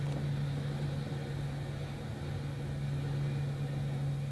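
A steady low hum, even in pitch and level throughout.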